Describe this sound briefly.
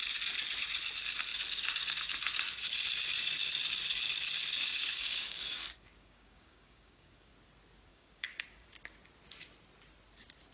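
Small plastic cosmetic containers clicking and tapping as they are handled and opened.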